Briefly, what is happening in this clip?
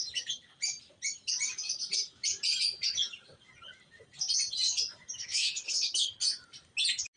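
A flock of caged African lovebirds (peach-faced, Fischer's and masked) chattering: rapid, shrill chirps in bursts.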